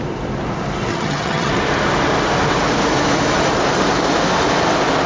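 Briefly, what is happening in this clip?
Automatic car wash machinery and water spray heard from inside the car.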